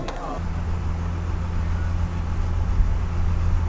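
A man's short "woo", then a steady low hum of road traffic that carries on outside.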